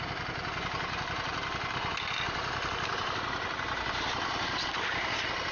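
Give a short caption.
Ducati Scrambler Sixty2's 400 cc air-cooled V-twin running as the motorcycle rides slowly along a narrow road.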